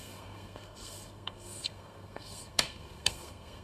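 Chalk drawing straight lines on a chalkboard: several sharp taps as the chalk meets the board, with short scrapes between them, over a low steady hum.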